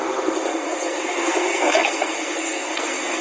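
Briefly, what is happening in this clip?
JCB 3DX backhoe loader's diesel engine running steadily while the backhoe digs, with three sharp knocks from the bucket and arm working soil and stones.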